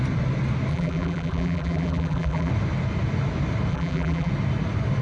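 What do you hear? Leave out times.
Steady cabin noise of a Boeing 777-300ER heard from a window seat over the wing during descent: a low, even rumble of airflow and its GE90-115B turbofans, with a few faint steady tones above it.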